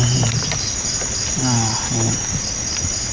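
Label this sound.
insect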